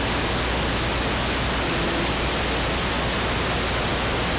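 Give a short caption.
Loud, steady static hiss, like white noise, filling the whole sound track without a break.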